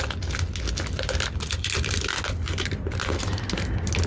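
Plastic bag of costume jewelry crinkling and rustling as it is handled, with scattered sharp crackles.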